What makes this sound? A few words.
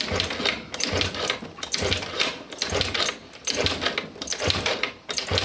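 scooter kickstarter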